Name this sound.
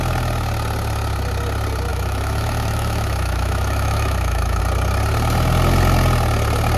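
tractor engine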